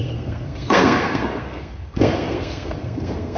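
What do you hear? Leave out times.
Badminton rally in an echoing hall.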